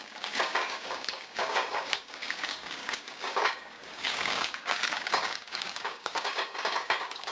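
Plastic snack bags crinkling as puffed snacks are shaken out of them, the puffs clattering onto a metal pizza pan in many small clicks.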